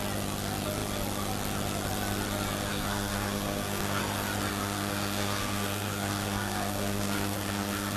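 A steady low electrical hum with faint, indistinct voices beneath it; no loud sounds.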